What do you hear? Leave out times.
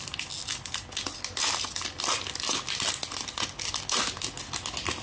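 Foil wrapper of a Pokémon card booster pack being torn open and crinkled in the hands.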